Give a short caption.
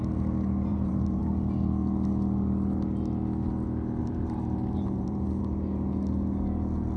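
An engine idling steadily: a constant low hum that holds the same pitch and level throughout.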